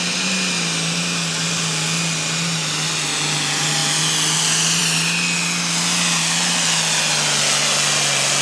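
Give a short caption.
Case IH 7240 Super Farm pulling tractor's diesel engine running flat out under the sled's load, its note sagging slowly as the load builds.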